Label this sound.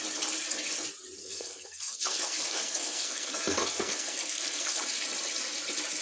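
water tap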